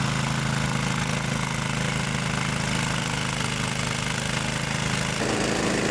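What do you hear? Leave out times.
Walk-behind gas snowblower engine running steadily while clearing a snow-packed driveway, heard across several cuts. For the last part it gives way to a rough rumbling rush of wind and traffic noise.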